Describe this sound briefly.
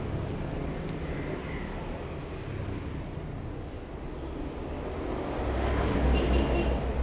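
Road traffic passing the open-fronted eatery.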